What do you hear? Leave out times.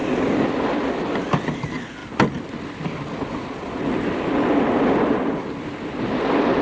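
Light aircraft's propeller engine running with a steady drone.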